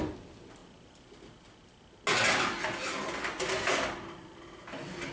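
Metal sheet pan clattering and scraping as it is slid into an oven, with a short knock near the start and the main clatter, about two seconds long, beginning about two seconds in.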